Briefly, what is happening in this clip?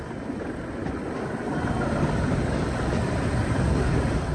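Leyland Olympian double-decker bus heard from on board.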